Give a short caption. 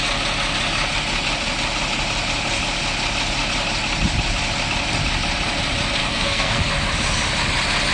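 Diesel engine of a Link-Belt tracked excavator idling steadily, with a few brief knocks.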